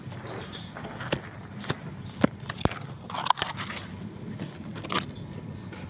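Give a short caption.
Dry grass of a small bird's nest and shrub leaves rustling and crackling as a hand parts them close to the microphone, with about half a dozen sharp clicks of handling scattered through.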